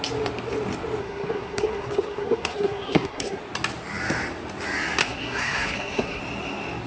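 Crows cawing, with a metal spoon clinking and scraping in a steel bowl as chopped raw mango is mixed with salt.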